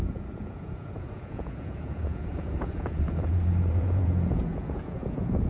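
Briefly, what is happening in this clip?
Cab of a Dodge Ram pickup with a Cummins turbo-diesel and G56 six-speed manual, upshifting toward fifth.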